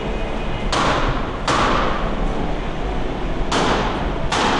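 Four loud bangs with an echoing tail, in two pairs (about a second in, then near the end): large metal oven wall panels being knocked and set into place in a big, reverberant shop.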